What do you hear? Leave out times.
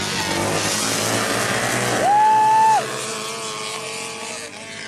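Several small racing kart engines running in a race, their pitch rising and falling as they accelerate and pass, with voices in the background.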